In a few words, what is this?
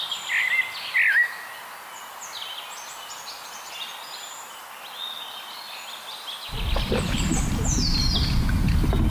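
birds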